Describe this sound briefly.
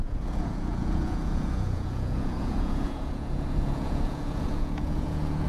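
Bajaj Pulsar 150 motorcycle engine running on the move, under heavy wind rumble on the microphone.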